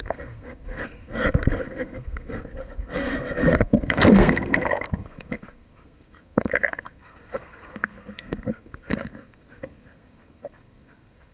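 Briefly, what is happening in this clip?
Water splashing and sloshing against a camera held at the surface beside a swimming bull terrier. It comes in irregular bursts with sharp slaps.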